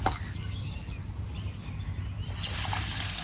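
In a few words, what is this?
water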